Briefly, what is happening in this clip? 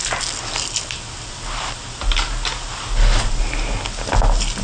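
Hands squeezing and rolling a sticky, crumbly pecan pie ball mixture into balls, giving scattered wet crackles and sticky clicks.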